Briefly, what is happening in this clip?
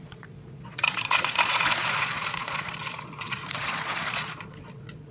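Cocoa nibs rattling in a container as it is handled and tipped.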